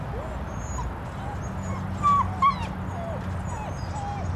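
German Shepherd puppy whining in a string of short rising-and-falling whimpers, with two louder yips about two seconds in, while it begs for food held in a hand above it.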